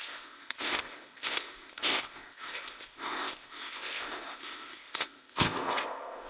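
Footsteps crunching and rustling through dry leaf litter and brush. About five seconds in, a single shotgun shot at a wild boar rings out sharply and echoes briefly.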